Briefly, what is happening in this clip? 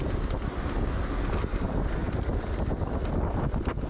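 A car driving in city traffic.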